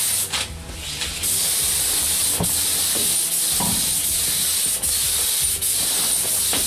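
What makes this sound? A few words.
spray gun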